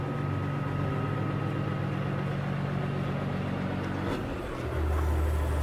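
Custom Peterbilt semi truck's diesel engine idling with a steady low hum, dropping to a deeper tone about four and a half seconds in.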